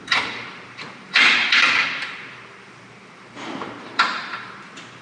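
Hand tools clinking and knocking against metal as a brake line and front-end parts are worked on: several sharp, separate strikes at uneven intervals, the loudest about a second in.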